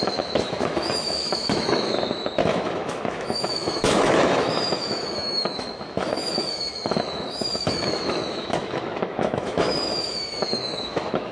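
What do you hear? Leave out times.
Many fireworks going off at once across a town: a dense, continuous stream of pops, cracks and crackling.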